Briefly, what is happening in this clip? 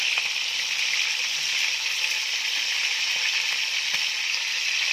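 Whole Indian mackerel frying in hot oil in a pan: a steady sizzle.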